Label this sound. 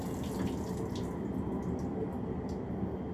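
shower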